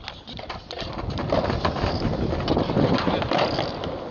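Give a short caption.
Skateboard wheels rolling over paving slabs.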